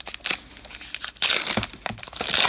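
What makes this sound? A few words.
card pack wrapper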